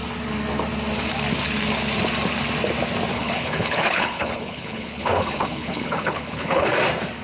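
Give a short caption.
JCB tracked excavator's diesel engine running with a steady hum as its bucket digs into a hillside, with irregular bursts of scraping and soil and rock breaking loose and sliding down the slope.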